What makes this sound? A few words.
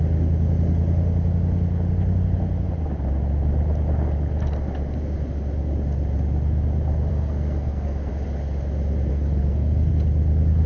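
SUV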